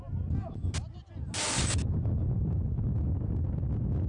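Wind buffeting the camera microphone with a steady low rumble, with distant shouts from players early on. About one and a half seconds in there is a sudden loud burst of noise lasting half a second, just after a sharp snap.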